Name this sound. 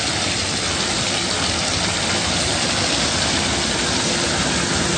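running water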